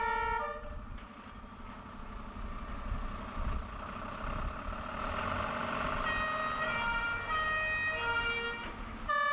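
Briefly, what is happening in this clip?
Fire engines' German two-tone sirens (Martinshorn) sounding in an alternating high–low pattern as the trucks pass.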